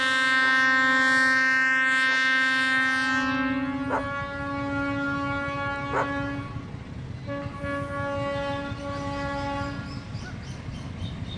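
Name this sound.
freight train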